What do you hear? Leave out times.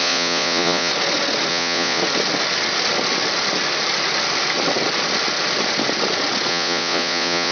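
A 1912 REO automobile driving at a steady pace on a paved road: its engine running together with road and wind noise, steady and unchanging.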